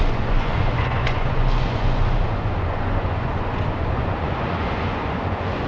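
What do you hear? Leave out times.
Steady low rumble with hiss from an original-speed tape made in an elephant house.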